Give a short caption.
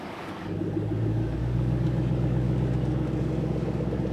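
Vehicle engine running steadily under load as it slowly tows a car stuck in sand out on a rope.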